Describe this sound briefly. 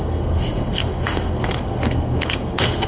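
A deck of tarot cards being shuffled by hand: a run of irregular light clicks and snaps as the cards slide and strike against each other.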